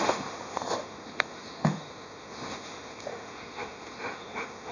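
Mostly quiet yard. A brief scuffle at the start as a golden retriever wheels round on wet grass and pine needles, then two faint clicks, and faint chirps of distant birds.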